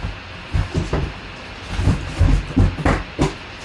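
Irregular knocks and thumps of boxes and objects being moved as someone rummages for an item, about eight of them spread unevenly over the few seconds.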